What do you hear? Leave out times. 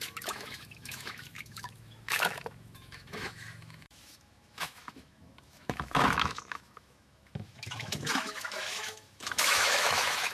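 Kitchen scissors snipping the antennae and legs off giant river prawns in a basin of water, with dripping and light splashing as the prawns are handled and dropped into a plastic colander.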